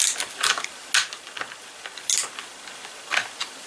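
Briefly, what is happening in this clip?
Scattered clicks and clatter of plastic and chain as the sprocket-cover knob of a small one-handed battery chainsaw is unscrewed and handled.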